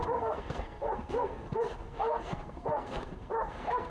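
Hunting dogs barking repeatedly, about two or three barks a second: baying a wild boar that has been shot and is holding up in cover.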